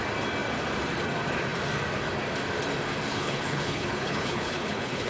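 Coal cars of a CSX freight train rolling past: a loud, steady rumble of steel wheels on the rails.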